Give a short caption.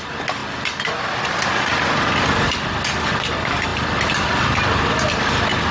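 Metal spatulas clanking and scraping against a large flat wok as a big batch of fried flat rice noodles with bean sprouts is tossed.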